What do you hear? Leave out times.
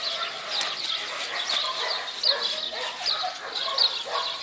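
A continuous busy chorus of short animal calls, many overlapping chirps and yaps.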